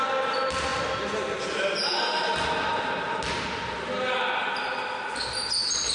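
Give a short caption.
Basketball game in a sports hall: the ball bouncing on the court floor with sharp, echoing knocks, sneakers squeaking, and players calling out.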